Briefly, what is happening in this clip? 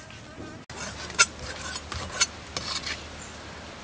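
A cleaver chopping raw pork intestine on a thick wooden chopping block.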